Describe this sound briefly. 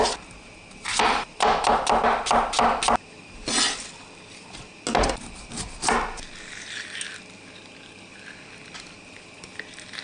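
Knife chopping on a wooden cutting board.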